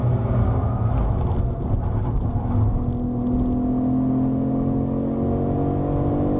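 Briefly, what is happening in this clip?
Alfa Romeo 156's Busso V6 heard from inside the cabin under hard driving.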